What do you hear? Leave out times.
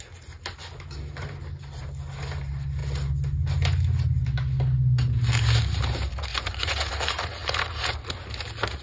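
Sheets of paper rustling and crinkling as they are searched through and pulled out, with many small crackles.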